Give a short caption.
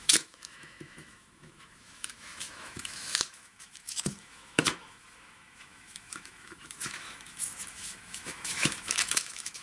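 Masking tape pulled off its roll and torn, with paper envelopes rubbed and shifted on a table: irregular sharp tearing and crinkling noises.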